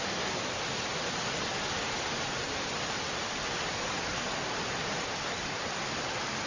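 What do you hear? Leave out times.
Water of the Oval Fountain (Fontana dell'Ovato) at Villa d'Este pouring as a wide curtain into its basin pool: a loud, steady rush of falling water.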